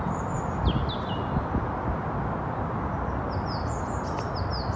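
Small songbirds chirping over a steady outdoor hiss: a few short falling chirps about half a second in, then a run of repeated falling chirps near the end.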